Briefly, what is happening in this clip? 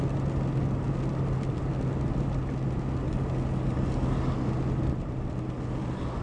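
Steady engine and road noise of a moving car heard from inside the cabin, with a constant low hum.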